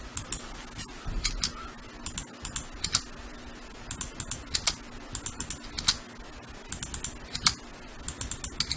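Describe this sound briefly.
Sparse, irregular clicks of a computer keyboard and mouse, often in quick pairs or small clusters, as zeros are typed into a row of settings fields one after another.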